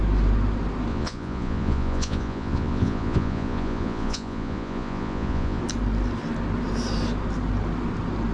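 A person eating by hand: a handful of sharp, wet mouth clicks and smacks while chewing, and a brief hiss as food goes to the mouth near the end. A steady background hiss and hum runs underneath.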